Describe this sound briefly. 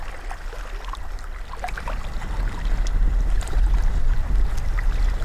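Wind buffeting the microphone in a steady low rumble over small waves lapping at a lakeshore.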